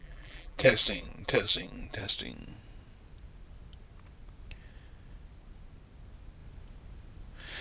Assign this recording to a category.
Sound effects > Human sounds and actions